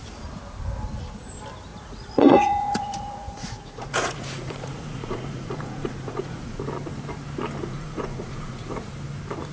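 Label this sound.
coffee percolator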